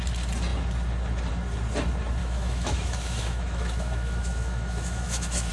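Inside the motor car of a JR West 221 series electric train: a steady low rumble, with a few sharp clicks and knocks about one and a half, two and a half and five seconds in.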